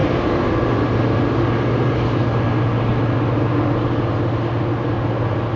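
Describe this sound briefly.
A Bombardier electric locomotive pushes a train of passenger coaches away. Its traction motors give off a whine that climbs in pitch over rail rumble as the train picks up speed.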